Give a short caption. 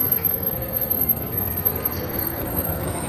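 A large bus running close by, with steady road traffic noise.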